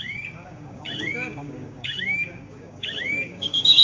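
A short, high chirp repeating about once a second, steady in rhythm, with a brief steady high tone near the end.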